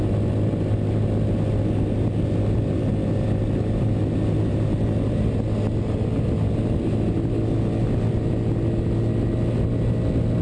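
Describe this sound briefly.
Motorcycle engine running steadily at cruising speed, a constant hum with no gear changes, mixed with a low rush of wind on the bike-mounted microphone.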